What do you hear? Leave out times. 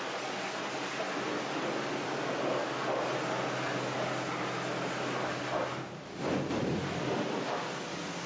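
High-pressure car wash spray wand blasting grime off a Scag Tiger Cub zero-turn mower's engine, a loud steady hiss that breaks off briefly several times.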